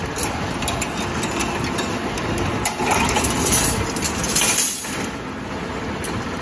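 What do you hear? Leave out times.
Scrap-steel wire straightening machine running: its electric motor and gearbox drive the straightening rollers while a length of scrap steel wire rattles and scrapes through the guides.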